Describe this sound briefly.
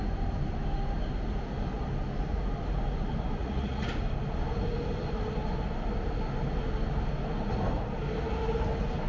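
TTC Line 2 subway train running between stations, heard from inside the car: a steady loud rumble of wheels on track, with a faint whine that drifts slightly in pitch.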